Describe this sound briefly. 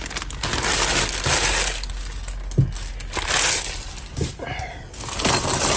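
Grey plastic mailer bag crinkling as a bag of mixed costume jewellery is tipped out, the metal, glass and bead pieces clattering and clinking together. After a quieter stretch.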